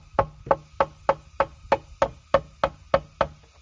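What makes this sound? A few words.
hammer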